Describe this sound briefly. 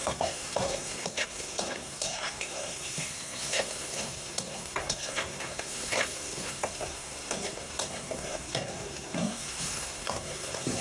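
Chopped onion, bell pepper and garlic sizzling in hot oil in a metal wok, with the spatula scraping and knocking against the pan in quick, irregular strokes as the vegetables are stirred. A faint steady hum sits underneath.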